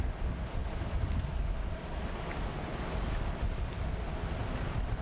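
Wind buffeting the microphone in uneven gusts, over the rush of choppy sea water.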